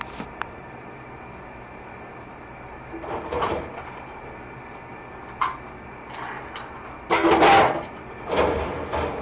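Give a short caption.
Stainless steel hotel pans clanking and clattering against each other and the steel sink as they are washed by hand, a dozen or so irregular knocks with short ringing tails. A steady hum runs underneath.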